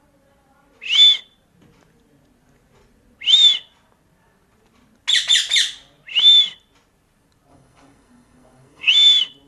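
Indian ringneck parakeet whistling short, high notes: single whistles every two to three seconds, with a quick run of three notes a little past the middle.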